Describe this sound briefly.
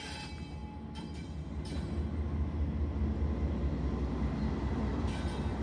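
Freight train passing close by, led by Norfolk Southern diesel locomotives. The engines give a heavy low rumble over the steady noise of wheels on the rails. About a dozen brief, sharp wheel screeches are scattered throughout.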